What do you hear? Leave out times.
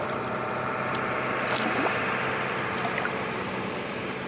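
Small pontoon boat moving on a lake: water lapping and splashing against the tubes and oars.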